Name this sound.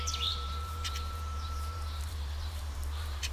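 bird song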